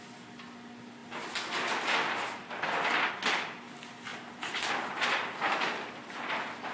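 Large sheets of heavy cardstock rustling and sliding as they are handled on a flat press table, in several irregular swells starting about a second in, over a faint steady hum.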